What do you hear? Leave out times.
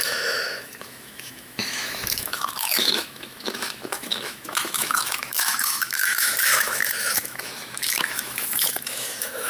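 Close-miked crunching and chewing of crisp fuchka (panipuri) shells: irregular sharp crunches and bites that keep coming all the way through.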